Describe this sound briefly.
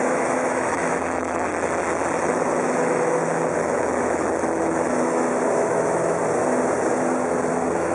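Super Decathlon's four-cylinder Lycoming engine and propeller running steadily in flight, heard from inside the cockpit with rushing airflow.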